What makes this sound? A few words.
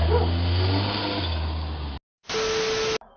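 engine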